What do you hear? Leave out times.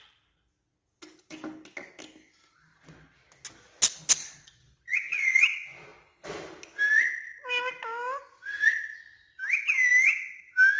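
Indian ringneck parrot whistling and chirping in short repeated notes that slide up and down, with sharp clicks between them.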